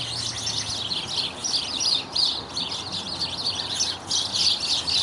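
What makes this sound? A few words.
birds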